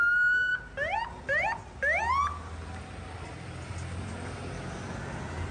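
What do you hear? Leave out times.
Rescue ambulance siren sounding in rising whoops.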